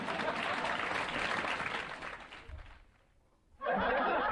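A crowd applauding, a dense patter that fades out after about three seconds. After a short near-silent gap, a louder, busier burst of sound starts near the end.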